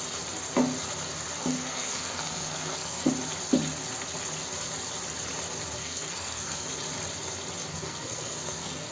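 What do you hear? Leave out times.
Koi fish parcels wrapped in bottle gourd leaves simmering in sauce in a frying pan, a steady bubbling sizzle.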